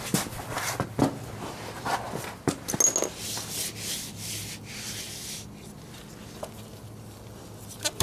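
Plastic motorcycle fairing panel being worked loose by hand: scattered clicks and knocks, one sharp click about three seconds in, and a couple of seconds of rubbing and scraping. Near the end, a regular run of sharp taps, about two a second, begins.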